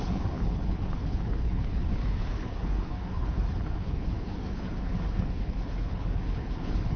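Steady low road noise inside a moving car's cabin: tyres on the road and the engine running at cruising speed.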